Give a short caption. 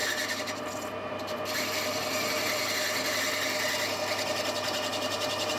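Metal lathe running, with a right-hand knife tool taking a light cut on a brass fitting: a steady machine hum under a rasping cutting noise as brass chips fly off.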